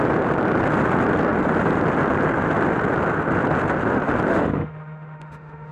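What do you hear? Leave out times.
Car driving at motorway speed, heard from a camera mounted outside the body: steady wind rush over the microphone mixed with road and engine noise.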